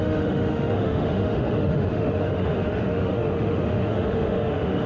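Aprilia 150 scooter's single-cylinder engine running steadily at cruising speed on the open road, mixed with even wind and road noise and a steady hum.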